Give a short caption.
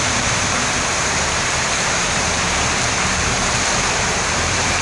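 Heavy tropical rain pouring down steadily on a street, an even hiss.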